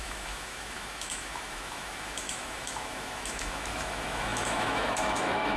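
Scattered computer mouse and keyboard clicks as text is copied and pasted, over faint room tone. Over the last two or three seconds a rushing background noise swells steadily louder.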